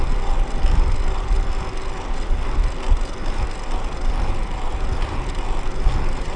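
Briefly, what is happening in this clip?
Riding noise from a mountain bike on the trail: a loud, steady rumble of wind on the microphone and tyres on the ground, with a faint humming tone that slowly falls in pitch.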